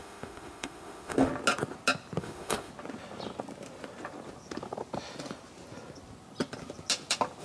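Sharp clicks and snaps of seat-cover clips being worked onto the edge of a metal seat pan with a flathead screwdriver: about four around one and a half seconds in, then another few near the end.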